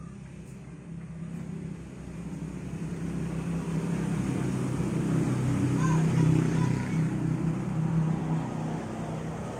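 A motor vehicle's engine nearby, growing steadily louder and loudest about six seconds in.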